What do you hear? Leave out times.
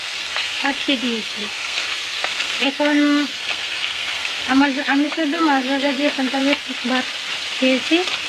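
Food frying in hot oil in a pan.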